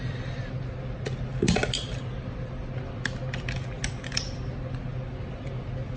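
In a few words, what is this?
film camera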